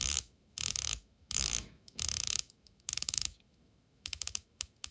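The ratcheting dive bezel of a Christopher Ward C60 Sapphire watch turned by fingers in short strokes: about six quick runs of clicks, then a few single clicks near the end. The bezel is taut with little back play but turns with light resistance for a dive watch.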